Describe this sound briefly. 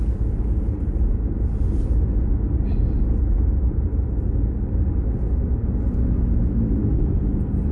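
Car cabin noise while driving: a steady low rumble of engine and tyres on the road.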